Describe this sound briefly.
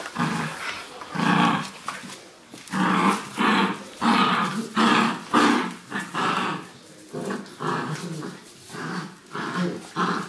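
Dogs growling in play while tugging a toy between them in a tug-of-war.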